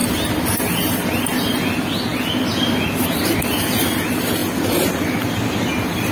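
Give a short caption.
Small birds chirping faintly in a series of short, repeated calls, over a low steady hum.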